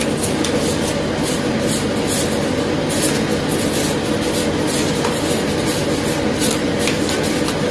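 An oracle card deck being shuffled by hand: soft, irregular swishes and flicks of card stock sliding against card stock, over a faint steady hum.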